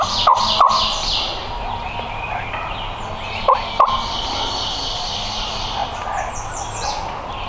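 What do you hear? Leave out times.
Wild turkey calling.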